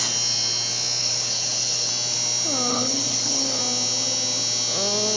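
Steady electrical mains hum with a high whine over it throughout. From about two and a half seconds in, a person's voice makes drawn-out wordless sounds that glide in pitch, then holds a steadier, lower hum near the end.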